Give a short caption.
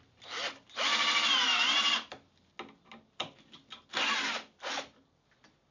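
Power drill running into the wooden jig in three or four short bursts.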